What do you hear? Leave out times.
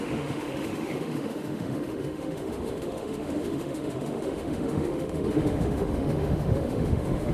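Miniature railway passenger car running along 7¼-inch gauge track: a steady rumble and clatter of small wheels on the rails.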